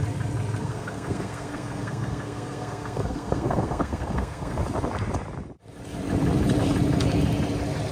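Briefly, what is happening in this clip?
Vehicle engines idling steadily, a low hum with a few held tones.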